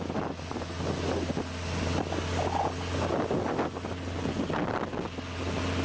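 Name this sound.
boat engine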